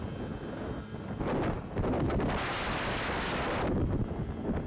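Wind buffeting the microphone on a moving motorcycle, over motorcycle engine and road noise. The wind noise gets louder about two seconds in and eases off shortly before the end.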